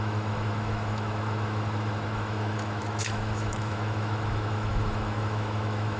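Steady low hum of room background, with a single sharp light click a little past three seconds in and a couple of fainter ticks, from the small metal parts of a VW Beetle speedometer being lifted out of its housing.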